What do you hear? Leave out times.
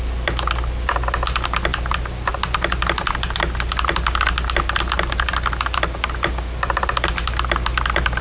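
Fast, continuous typing on a Rakk Illis mechanical keyboard fitted with lubed Akko CS Matcha linear switches and clipped, lubed stabilizers.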